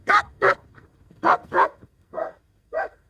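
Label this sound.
dog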